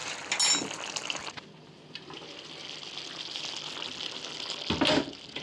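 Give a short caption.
Chicken and vegetables simmering in a thick sauce in a frying pan, a steady bubbling hiss.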